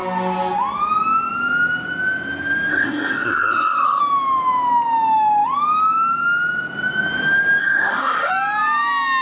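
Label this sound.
siren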